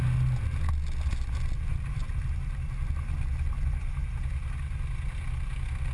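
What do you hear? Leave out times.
Engine of a Ranger side-by-side UTV driving through trail mud.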